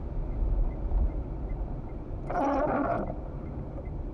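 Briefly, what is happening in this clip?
Car cabin in rain: steady low engine and road rumble.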